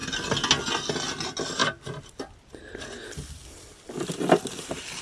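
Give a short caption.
Dry grass rustling as a hand handles the thin sheet-metal slides of a live trap, the plates scraping and clinking.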